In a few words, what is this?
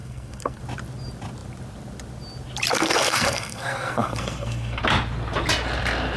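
fish splash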